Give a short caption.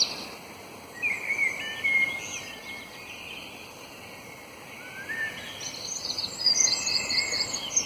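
Dawn chorus of songbirds: several birds singing, with repeated phrases of fast, high, stuttering notes and lower warbled and sliding phrases. A faint steady background noise lies underneath.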